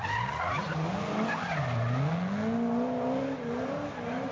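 Chevrolet Corvette C6's V8 and a BMW Z3 drifting in tandem: engines revving hard with tyres squealing as the cars slide. The engine note drops about two seconds in, then climbs and holds high.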